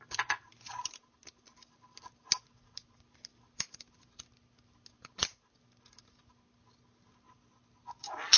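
Plastic magazine follower being clipped onto a steel magazine spring by hand: scattered sharp clicks and short metallic rattles, with a louder, longer rattle about eight seconds in.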